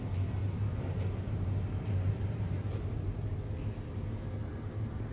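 Combine harvester running under load, heard from inside the cab: a steady low drone of engine and threshing machinery, with a few faint ticks.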